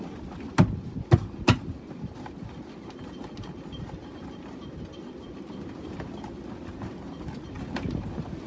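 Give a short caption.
Clusters of sharp knocks and clicks.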